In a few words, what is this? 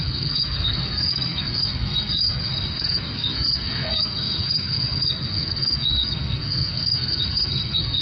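cricket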